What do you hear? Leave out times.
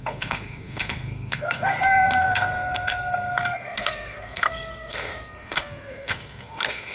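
Roosters crowing several times, each crow a long call held at one pitch and the last one fainter, over a steady high trilling of insects and a run of sharp, irregular knocks.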